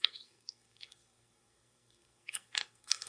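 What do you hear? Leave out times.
Slime being squeezed, poked and stretched between fingers, giving irregular runs of small wet clicks and pops with short pauses between handfuls.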